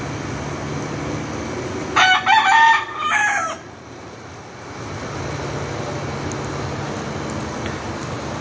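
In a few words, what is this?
rooster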